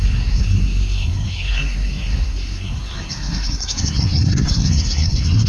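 Songbirds chirping: scattered short calls, then a rapid high trill of short repeated notes, about ten a second, from about three seconds in for a couple of seconds.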